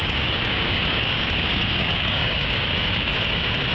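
Waterfall pouring into its plunge pool at close range: a loud, steady rush of churning water.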